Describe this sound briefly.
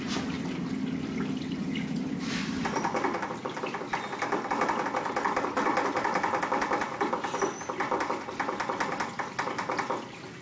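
Wort running from a brew kettle's valve through a plastic tube into a glass carboy, splashing and trickling into the foamy liquid as the carboy fills.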